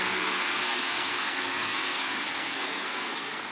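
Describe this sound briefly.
Road traffic noise: a steady rushing hiss of car tyres.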